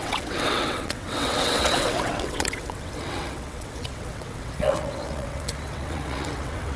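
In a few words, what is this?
wading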